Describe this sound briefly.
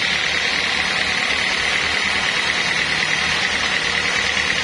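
Band sawmill blade cutting lengthwise through a teak beam: a steady sawing noise with a strong high-pitched edge, even in level throughout.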